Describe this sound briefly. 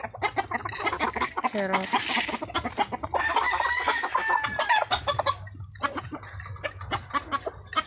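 Gamecocks (fighting roosters) crowing and clucking.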